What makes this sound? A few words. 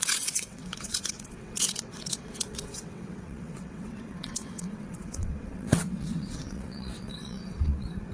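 candy wrapper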